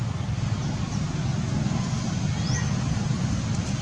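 Steady low rumble of outdoor background noise, with two short rising high-pitched chirps about two and a half and three and a half seconds in.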